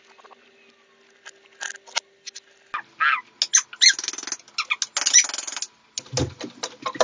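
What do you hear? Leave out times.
Irregular clicking, rattling and rustling of hands handling tools, wires and plastic modular circuit breakers, with a few short squeaky sounds among them.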